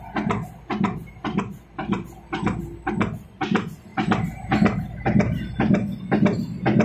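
Paper roll die punching machine running, its die press striking in an even rhythm of about three sharp knocks a second over a steady machine hum as it punches paper cone blanks.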